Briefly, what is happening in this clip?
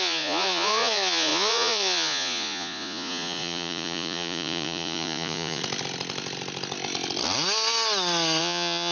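Husqvarna 560 XP two-stroke chainsaw cutting through spruce logs.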